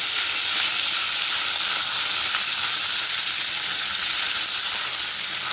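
Chili sauce and soy sauce sizzling in hot oil with fried chili flakes in a nonstick kadai, stirred with a silicone spatula: a steady frying hiss.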